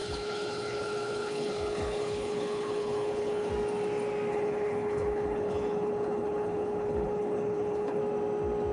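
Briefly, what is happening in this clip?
Table saw running steadily, its blade cutting small mahogany triangles.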